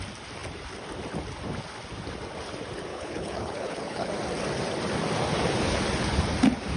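Shallow beach surf washing and swirling around, with wind buffeting the microphone; the wash grows steadily louder toward the end.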